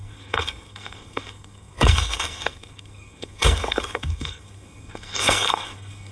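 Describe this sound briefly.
Dry dead branches cracking and snapping as they are broken up and dropped onto a pile of firewood.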